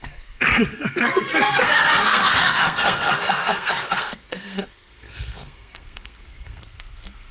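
A man laughing: a quick, evenly pulsing run of laughs starting about half a second in and lasting some four seconds before it stops.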